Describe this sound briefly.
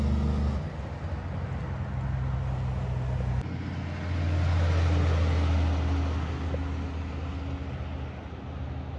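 Heavy semi-trailer trucks driving past one after another on a highway, diesel engines droning over tyre noise. The sound changes abruptly several times as one truck follows another.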